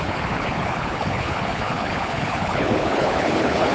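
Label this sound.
ocean surf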